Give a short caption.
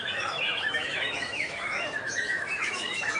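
Many white-rumped shamas (murai batu) singing at once in contest, a loud, dense tangle of overlapping whistles and quick rising and falling notes.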